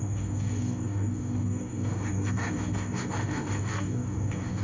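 A thin hand file rubbing back and forth in quick, repeated strokes along the side of a handmade gold ring held against a wooden bench pin.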